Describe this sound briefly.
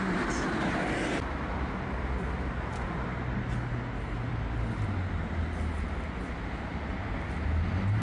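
Steady road and engine noise of a moving vehicle.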